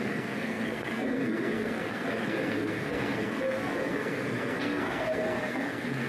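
Steady hiss and hum of an old film soundtrack, with faint low voices now and then.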